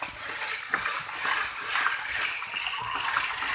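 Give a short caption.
Footsteps through short grass.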